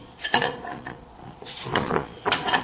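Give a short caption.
A large pipe wrench clanking and scraping against the hub of a car's steel wheel: a string of irregular metallic knocks and clinks, some ringing briefly.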